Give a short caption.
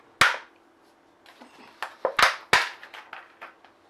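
Sharp knocks and clatters of kitchen things being handled by the stove.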